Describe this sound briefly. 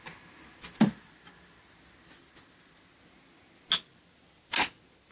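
Pioneer PL-530 direct-drive automatic turntable's tonearm and auto-return mechanism clicking.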